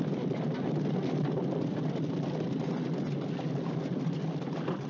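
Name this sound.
horse hooves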